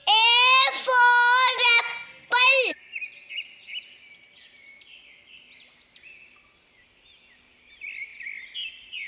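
A high-pitched child-like voice calls out three short phrases, then birds chirp in a steady background of quick rising tweets, busier near the end.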